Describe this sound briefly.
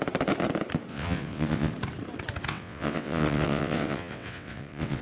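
Fireworks going off in a rapid barrage.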